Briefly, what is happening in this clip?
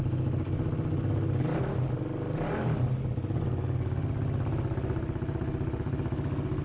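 KTM RC 390 single-cylinder engine starting up and running loudly through its stock muffler, which has been drilled with four 10 mm holes.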